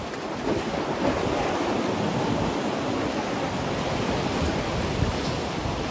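Sea waves washing and breaking against the rocks and concrete blocks of a breakwater, with wind buffeting the microphone.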